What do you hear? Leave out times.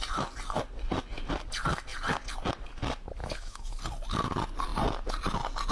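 Ice being bitten and chewed close to the microphone: a dense, continuous run of crunches.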